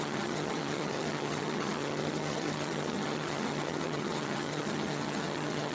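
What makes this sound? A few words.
noise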